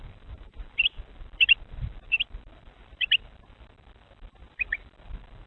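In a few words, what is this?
bird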